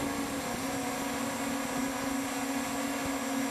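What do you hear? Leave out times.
Octocopter's eight electric motors and propellers humming steadily, heard from a camera mounted on the drone.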